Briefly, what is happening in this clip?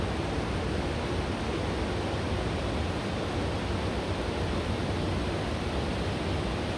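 Steady rushing of a fast mountain stream flowing through a rocky canyon, an even, unbroken hiss of water.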